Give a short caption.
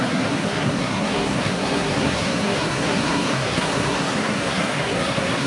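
Heavy surf breaking on a sandy beach in a steady, unbroken rush, the sea still rough after an overnight storm.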